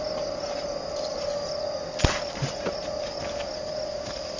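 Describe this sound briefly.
Crickets chirping in a night scene of a horror film's soundtrack, a steady high trill with a few faint clicks.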